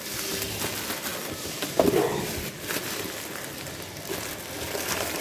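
Bubble wrap and a plastic bag crinkling and rustling as they are pulled out of a cardboard box, with scattered crackles and one louder rustle about one and a half seconds in.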